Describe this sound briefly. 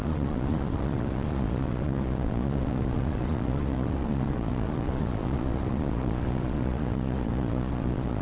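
Steady, unbroken low drone of a Diamond DA62's twin turbo-diesel engines and propellers, heard from inside the cabin in flight.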